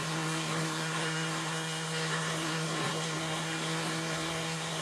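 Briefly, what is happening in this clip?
CNC router spindle running steadily as a knurled tile-and-glass bit cuts through carbon fiber sheet: a constant hum with several steady higher tones and a hiss of cutting.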